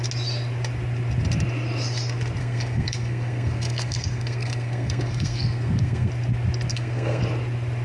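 Scattered small plastic clicks and taps as fingertips press flex-cable connectors and the board into a smartphone's frame, a few sharp clicks among softer ones, over a steady low hum.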